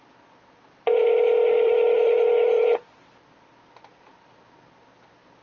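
Telephone ringback tone over the phone line: a single steady ring about two seconds long as the held call is put through to a representative. A faint click follows a second later.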